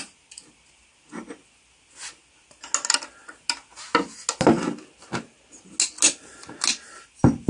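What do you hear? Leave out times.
Handling noise of a Mauser K98 bayonet and its grip panels on a wooden workbench: irregular light clicks and knocks of metal and hard grip parts.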